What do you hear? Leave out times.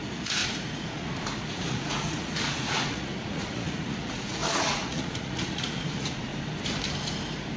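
Protective packaging wrap being cut with a utility knife and pulled off a bicycle rim: several separate crinkling, tearing rustles.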